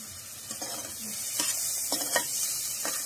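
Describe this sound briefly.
Chopped garlic sizzling in hot ghee in a pressure cooker, being fried until crisp.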